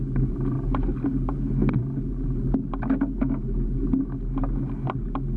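Small fishing boat's engine running with a steady low hum, with irregular sharp clicks and knocks over it.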